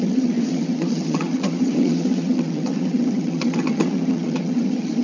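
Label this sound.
altar vessels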